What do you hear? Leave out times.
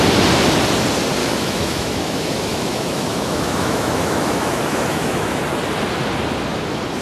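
Ocean surf breaking on a beach.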